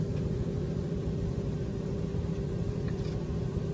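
BMW M3's 4.0-litre V8, fitted with a BMW Competition race exhaust, idling steadily at standstill, heard from inside the cabin as a low, even hum.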